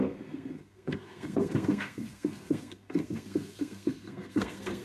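Abrasive pad from a headlight lens restoration kit rubbed back and forth over a plastic radio dial lens, about two scrubbing strokes a second, after a sharp tap as the pad goes on; the lens scratches are being sanded out with the third, finer grade of pad.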